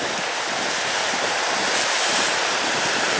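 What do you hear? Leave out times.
Steady rushing of a shallow, rocky river's rapids over boulders, with wind buffeting the microphone through the first two thirds.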